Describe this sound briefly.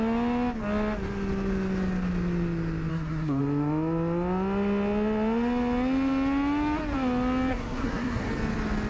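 Sport motorcycle engine running at road speed.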